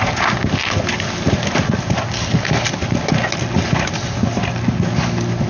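Hoofbeats of a horse cantering on soft sand arena footing: a quick, uneven run of dull thuds.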